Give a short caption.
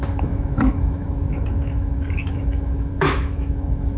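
A handful of light, irregular clicks and taps from hands handling a bucktail jig and the fly-tying vise as the jig is turned over, over a faint steady hum.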